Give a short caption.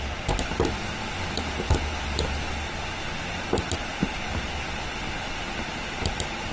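Computer mouse clicks and occasional keyboard presses, short and irregular, over a faint steady hiss.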